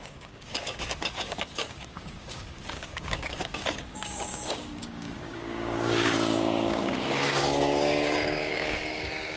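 Plastic litter and a woven sack crackling and rustling as rubbish is handled, then a motor vehicle passing close by on the road, its engine note sinking as it goes.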